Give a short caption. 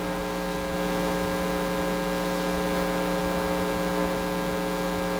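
Steady electrical mains hum, several steady tones held without change.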